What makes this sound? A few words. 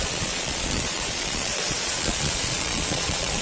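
running water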